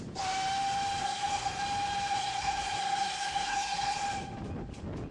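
Steam locomotive's whistle blowing one long, steady, single-note blast of about four seconds, starting about half a second in. Under it is the running noise of the moving train's carriages.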